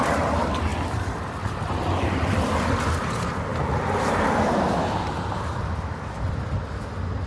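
Cars passing on the road alongside, their tyre and engine noise swelling near the start and again about three and a half seconds in, over wind rumbling on the microphone.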